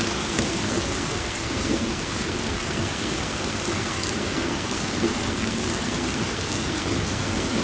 Soundscapes > Urban
Rio de Janeiro - Rain and thunder
Field recording on a rooftop in Botafogo, Rio de Janeiro. Date: 2025/12/02 Time: 4 pm Recorder: Rode Wireless Pro w. internal microphones